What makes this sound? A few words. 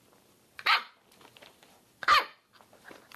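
puppy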